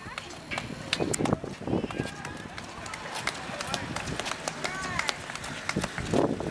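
Indistinct talk from several people, with scattered sharp taps throughout.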